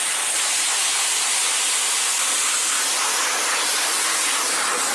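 Jet engine running steadily at full power, an even rushing noise with a lot of hiss and no break in it.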